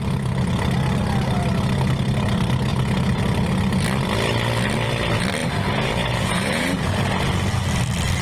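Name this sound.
car engine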